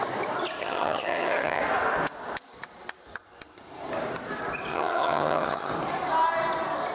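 Badminton rally in a large hall: sharp knocks of rackets striking the shuttlecock and shoes on the court floor, over a steady crowd chatter. The chatter drops for about a second and a half in the middle, where about five quick knocks stand out.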